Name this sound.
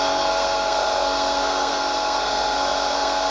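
pneumatic cylinder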